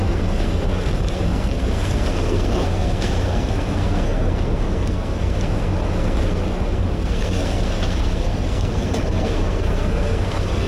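Steady wind buffeting the microphone over the wash of the sea against a concrete breakwater, with a few faint clicks.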